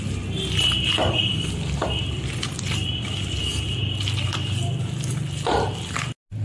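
Hands squeezing and mixing a thick besan (gram-flour) dough with chopped onion in a stainless steel bowl: soft squishing with a few sharp knocks against the bowl, the loudest near the end, over a steady low hum.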